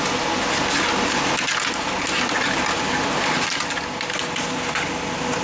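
3D-printed plastic parts of a swivelling thrust-vector nozzle being handled and fitted together: irregular clicks, creaks and crackles of plastic on plastic. A steady hum runs underneath.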